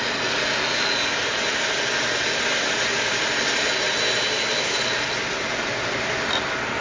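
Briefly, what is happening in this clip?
Bandsaw running and cutting through the protruding end of a hickory axe handle and its walnut wedge, trimming them flush with the top of the axe head.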